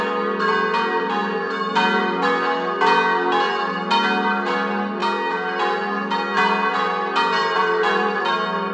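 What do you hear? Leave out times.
Full peal of four church bells tuned to a G-flat major diatonic scale, cast by Giovanni Colbacchini of Trento in 1925 and 1931, all swinging together, their strikes overlapping at several pitches in a continuous, uneven stream.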